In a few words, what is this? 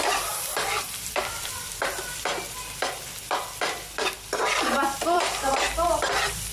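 frying food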